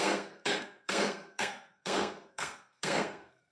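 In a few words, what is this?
hammer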